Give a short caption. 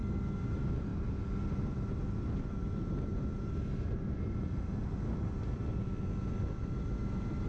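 Kawasaki Ninja ZX-6R's inline-four engine running at a steady, nearly constant speed while riding, with the rush of wind noise underneath.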